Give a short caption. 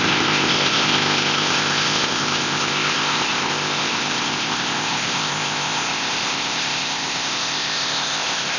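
Hydrostatic-drive garden tractor's engine running steadily as the tractor drives along.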